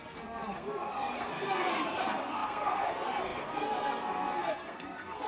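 Football crowd in the stands: many voices at once, a steady babble of fans calling and chattering.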